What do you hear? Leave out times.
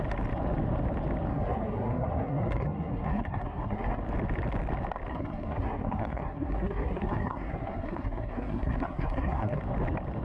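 Steady wind buffeting the microphone of a camera riding fast down a rough dirt track, with a continuous rumble from the ride over the ground.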